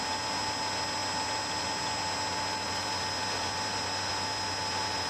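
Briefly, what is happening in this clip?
Metal lathe running steadily, its spinning chuck and drive making an even hum with a constant high whine, while a reamer is fed through the bore of the workpiece.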